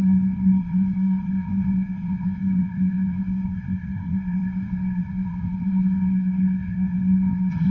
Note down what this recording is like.
a discarded empty glass bottle sits in the grass alongside the ruined staircase. all recordings on this spot were made within a few square meters' radius.